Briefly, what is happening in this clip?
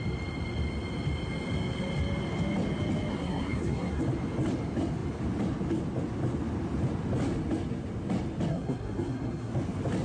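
Hankyu electric commuter trains departing together.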